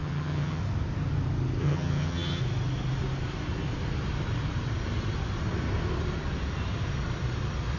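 Busy street traffic: a steady drone of motor scooter and car engines passing. A nearer engine hum swells for a couple of seconds early in the clip.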